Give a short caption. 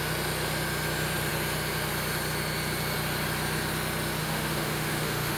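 Wood-Mizer LX150 band sawmill's engine running under load while the blade saws a board off a hardwood log.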